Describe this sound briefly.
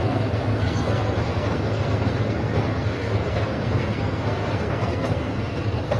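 Freight train of flat wagons and a brake van rolling past on the track, a steady rumble.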